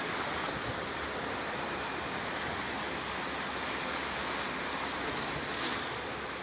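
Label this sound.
waves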